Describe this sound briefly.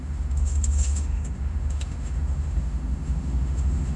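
A fork clicking and scraping in a plastic salad container, in scattered sharp clicks, over a steady low rumble inside a car.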